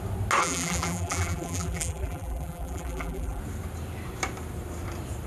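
Handling noise from taping a new cable to a fiberglass fish rod: a brief scratchy rustle under half a second in, then a few light clicks, over a steady low hum.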